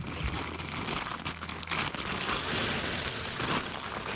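Dry shelled corn poured from a feed bag into the top of a rock-style deer feeder: a steady, dense pattering rush of kernels.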